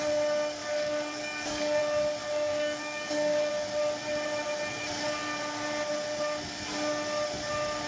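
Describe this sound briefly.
CNC router spindle running with a steady whine while its bit carves into a wooden panel, with the hiss of wood being cut underneath.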